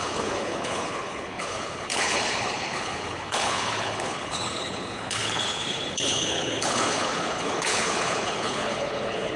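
Badminton rackets striking a shuttlecock in a rally, a sharp hit every second or so, with short squeaks of shoes on the court floor partway through. The sounds echo around a large sports hall.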